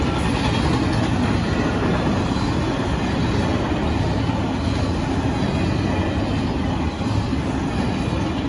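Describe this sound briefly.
Union Pacific intermodal freight train passing close by, its container-laden cars rolling steadily over the rails in a loud, unbroken rumble.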